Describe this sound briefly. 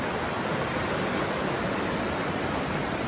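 Ocean surf washing into a sea cave: a continuous rushing of water.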